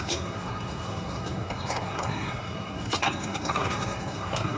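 Scattered light clinks and clicks of steel bowls, spoons and dishes being handled at a noodle stall counter, a few separate knocks over steady background noise.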